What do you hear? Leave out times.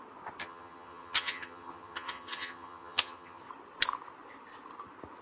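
A metal spoon clinking and scraping against a glass bowl and a steel tumbler as chopped onion is pushed into raw eggs. The clicks are sharp and irregular, over a faint steady hum.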